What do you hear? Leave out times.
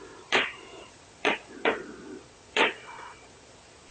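Chalk writing on a blackboard: a string of sharp, irregular taps and short scrapes as letters are written.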